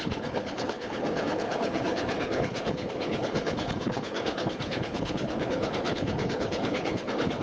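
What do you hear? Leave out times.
Steam train climbing a steep grade, heard from a carriage window: a steady running noise with wheels clattering over the rail joints.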